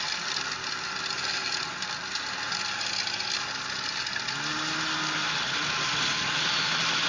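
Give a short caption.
Snowmobile engine heard from the rider's seat, pulling away from a standstill.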